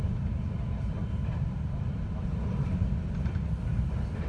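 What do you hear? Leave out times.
JR 521-series electric train running along the track, heard from inside the carriage: a steady low rumble of wheels and running gear.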